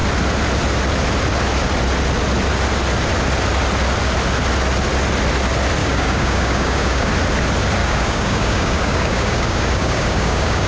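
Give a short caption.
A 180 hp Cessna 172's engine and propeller run steadily in cruise flight: a strong low drone under loud wind rushing over a microphone mounted outside on the wing strut.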